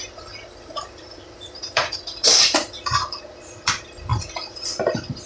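Kitchen knife cutting fish and knocking against a cutting board: a handful of scattered knocks and clicks, the loudest about two and a half seconds in.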